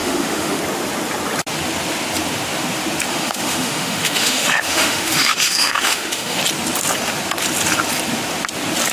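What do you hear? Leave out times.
Shallow rocky stream running steadily.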